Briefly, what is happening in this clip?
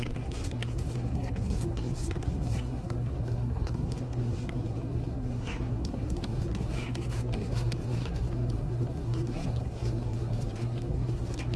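Maine Coon cat chewing and biting kernels off a corn cob: many faint, irregular crunching clicks, over a steady low hum.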